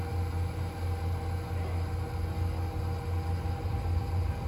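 Tractor engine running steadily with a low hum, with a steady whine from the powered drive that is raising the New Holland BigBaler 340's hood.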